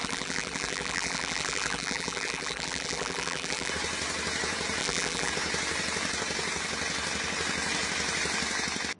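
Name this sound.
machine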